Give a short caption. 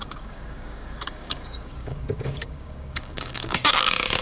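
Car engine idling, heard from inside the cabin, with small clicks and rattles as the driver's seatbelt is pulled across and buckled.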